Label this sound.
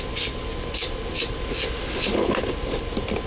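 clicks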